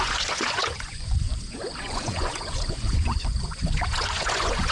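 Water splashing and sloshing in irregular bursts, as from hands, a net or a paddle moving through the water.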